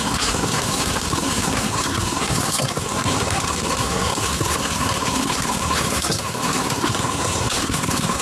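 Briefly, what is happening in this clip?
1920 Economy Model E 1½ hp single-cylinder hit-and-miss gas engine running under its flyball governor.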